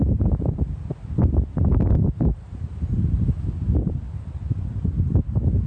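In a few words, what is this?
wind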